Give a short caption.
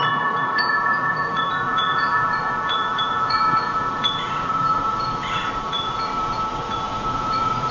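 Chime tones ringing: several long held notes with scattered short, higher pings, over a hiss that swells steadily louder.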